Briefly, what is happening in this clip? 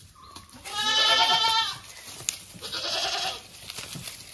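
Goats bleating: a string of about eight wavering, quavering calls at differing pitches, from more than one animal.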